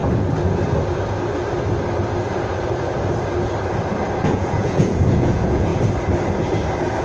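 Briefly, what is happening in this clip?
Steady running noise of a moving passenger train, heard from inside the coach: wheels rolling on the rails, with a few faint knocks from rail joints scattered through.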